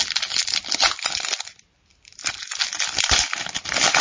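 Foil wrapper of a 2022 Donruss football card pack being torn open and crinkled by hand, in two spells with a short pause about halfway through.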